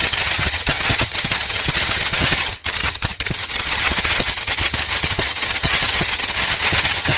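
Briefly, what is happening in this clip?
Santan Fireworks FW190 fountain firework burning: a constant rush of spark hiss packed with rapid crackling pops.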